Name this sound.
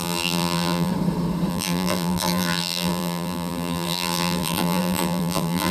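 elevator button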